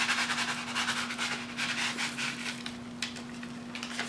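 Foil packet of Lipton Recipe Secrets dry soup mix crinkling and rustling as it is shaken out, the dry mix pattering onto raw ground beef. A couple of sharper ticks come near the end, over a low steady hum.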